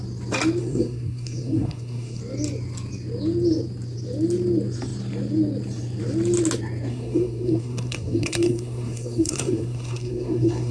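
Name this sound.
dove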